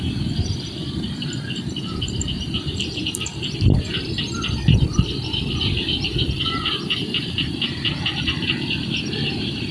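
Rapid, even chirping of insects, a steady high-pitched pulse, over a low rumble. A sharp thump comes about three and a half seconds in, with a softer one a second later.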